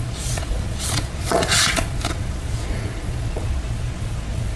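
Trading cards in rigid plastic holders being handled: one sharp plastic click about one and a half seconds in, followed by a short rustle, over a faint steady low hum.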